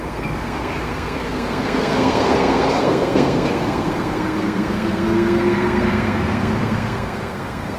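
A vehicle passing by: a steady hum that grows louder about one and a half seconds in, holds for several seconds, and fades away near the end.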